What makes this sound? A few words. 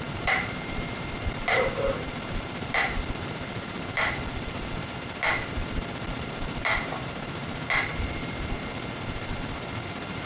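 metronome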